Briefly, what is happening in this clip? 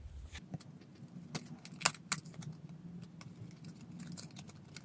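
Hands handling a fountain pen's packaging.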